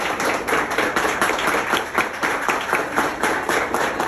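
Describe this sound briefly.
A group of people applauding, many hands clapping together without a break.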